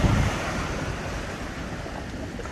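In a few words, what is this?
surf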